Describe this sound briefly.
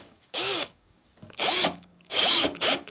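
Cordless drill-driver running in about five short bursts, each spinning up with a brief rising whine, as holes are countersunk and screws driven into OSB panels. Short knocks and clicks of handling fall between the runs.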